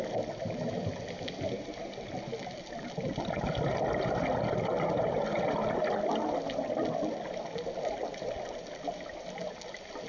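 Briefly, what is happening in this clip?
Underwater bubbling of a scuba diver's exhaled breath leaving the regulator.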